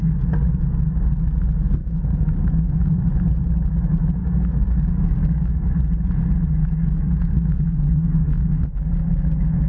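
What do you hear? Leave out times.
Wind rushing over an action camera's microphone on a road bike at race speed, about 35 km/h, heard as a loud, steady low rumble.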